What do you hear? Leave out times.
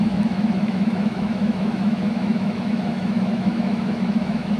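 A steady low hum, with chicken pieces frying faintly in a pan as they are stirred.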